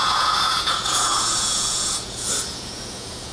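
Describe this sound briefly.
Dental implant surgical handpiece drilling into the jawbone with a steady whine, in two runs.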